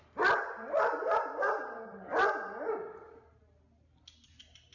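Dog barking on the command to speak: about five loud barks in the first three seconds, then it goes quiet.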